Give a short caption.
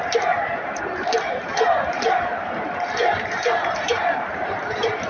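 Ballpark crowd noise: a steady murmur of many voices with scattered shouts and sharp claps dotted through it.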